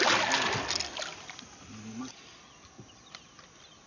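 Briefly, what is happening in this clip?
Hooked fish thrashing at the water's surface beside a boat, splashing in three short bursts.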